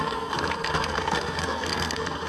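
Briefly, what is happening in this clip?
A vehicle's motor running steadily as it travels over a snowy track, with a rough rumble on the microphone.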